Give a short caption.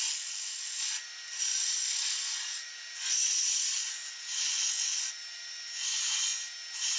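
Red cedar spinning on a Grizzly wood lathe while a round cutter shaves it in repeated passes, each pass a loud scraping hiss, over the lathe's steady whine.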